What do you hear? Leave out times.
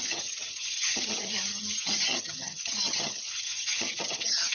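Vegetables sizzling in hot oil in a pan while a metal spatula stirs them.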